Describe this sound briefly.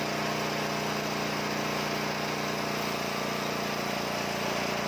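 Engine of a homemade band sawmill running steadily.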